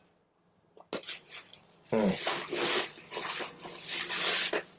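A plastic carry-out bag rustling and crinkling as hands dig through it, after a single click about a second in.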